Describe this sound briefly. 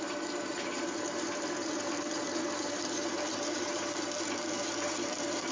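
Small hobby metal lathe running slowly under power feed, its motor and gearing giving a steady hum with a hiss, while a clamp-type knurling tool rolls a knurl into a turning aluminium workpiece.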